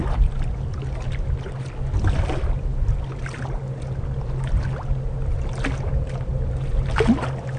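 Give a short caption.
Tugboat diesel engine droning steadily as it pushes a barge.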